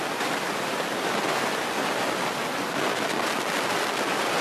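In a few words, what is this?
airplane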